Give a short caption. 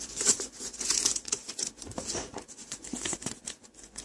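Clear plastic shrink-wrap being slit with a knife and peeled off a cardboard box, crinkling and tearing in an irregular crackle, with a few sharper clicks.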